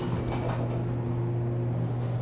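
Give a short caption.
Cabin sound of a JR West 475 series electric multiple unit, recorded aboard KuMoHa 475-42: a steady electrical hum.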